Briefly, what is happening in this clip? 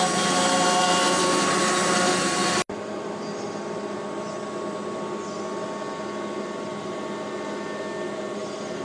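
CNC router's air-cooled spindle running at high speed as its bit carves a foam block turning on the rotary axis: a steady motor whine with cutting noise.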